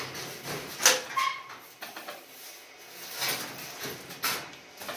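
Thin sheet-metal panel from a wood stove's rear tin work clattering and wobbling as it is lifted and carried. The loudest clang is about a second in, with a brief ring after it, and lighter knocks follow.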